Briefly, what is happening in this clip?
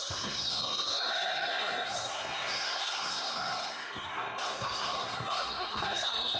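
Basketball game play on a hardwood gym floor: the ball bouncing and hitting the floor, with the voices of players and spectators echoing in the large hall.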